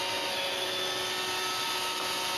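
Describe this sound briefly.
Roomba robot vacuum running on carpet: a steady motor whine whose tones shift now and then.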